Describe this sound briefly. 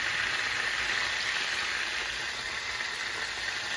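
Prawns shallow-frying in hot oil: a steady sizzle, with a few light clinks of a slotted steel spoon on the pan and plate as the prawns are lifted out.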